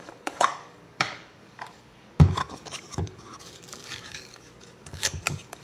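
Spoon scooping peanut butter from a jar: a series of irregular clicks, short scrapes and knocks, the loudest knock nearly two and a half seconds in.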